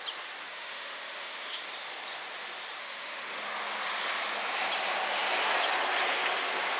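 Container freight train hauled by a JR Freight EF210 electric locomotive approaching, its running noise growing steadily louder from about halfway through as it nears. A few short high chirps, likely birds, stand out above it, the sharpest about two seconds in.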